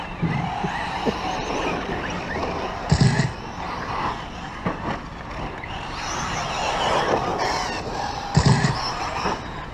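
Radio-control short course trucks racing on a dirt track, their motors whining as they speed up and slow down. Two short louder noises come about three and eight and a half seconds in.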